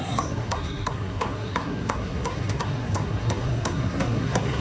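Cleaver chopping crisp-skinned roast pork on a thick wooden chopping block: quick, even knocks, about three a second, over a steady low hum.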